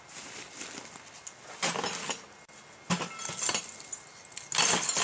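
Metal trapping gear clinking and rattling as it is handled, in three bouts about a second apart, the loudest near the end.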